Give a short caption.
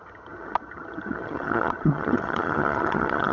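Muffled underwater ambience on a coral reef: a steady dull rush of water with scattered crackles and clicks, dropping away briefly a few times.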